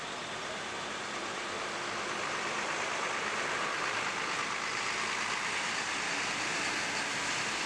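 Large intercity coach bus moving off close by with its engine running, a steady rushing noise that grows louder about three seconds in as the bus passes.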